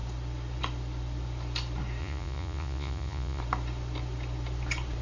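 Metal chopsticks clicking against a plastic takeout tray while mixing buckwheat noodles: a handful of short, irregular clicks over a steady low electrical hum.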